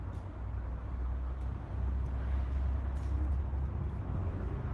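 Steady low rumble of outdoor background noise that grows louder after about a second, with a few faint knocks.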